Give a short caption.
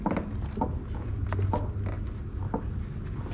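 Hands working a secondary air combi valve and its hoses into place in a car's engine bay: scattered sharp clicks and knocks of parts and fasteners.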